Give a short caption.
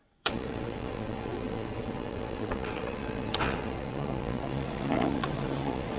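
A switch clicks on a machine's control panel.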